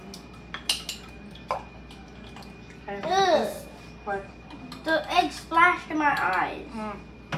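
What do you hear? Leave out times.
Wire whisk clinking and tapping against the sides of a glass measuring cup as a liquid cake-batter mixture is whisked, in irregular strokes.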